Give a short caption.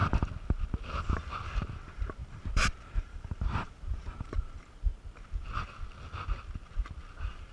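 Close handling noise: rustling and crinkling of a plastic bag and a hydration pack being handled right at the microphone.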